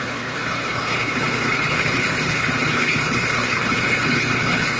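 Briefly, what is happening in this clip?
A few knocks as the food processor's lid is set on.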